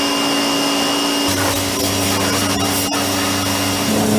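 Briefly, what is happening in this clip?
Pressure washer running, its motor and pump humming steadily under the hiss of the water jet spraying the ATV's muddy front suspension and frame.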